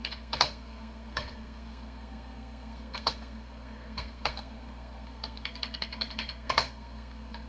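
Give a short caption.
Computer keyboard keys being pressed: scattered single keystrokes and short runs of quick typing, over a steady low hum.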